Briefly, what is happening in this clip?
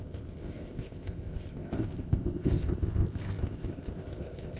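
Small fishing boat's engine running with a steady low rumble, with a few scattered light knocks.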